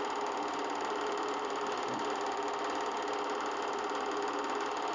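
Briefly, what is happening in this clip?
8mm film projector running steadily in a small room, its motor and film transport making an even mechanical noise.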